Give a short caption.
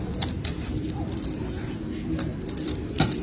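Scattered sharp clicks of clay poker chips being handled and riffled, over the steady murmur of a busy card room.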